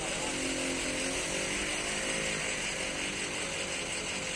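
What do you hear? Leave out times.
People talking in the background over the steady sound of an idling vehicle engine, with voices rising more clearly at two points.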